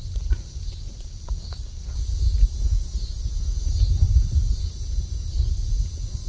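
Open-field ambience: wind rumbling on the microphone, with a faint high chirp repeating about three times every two seconds.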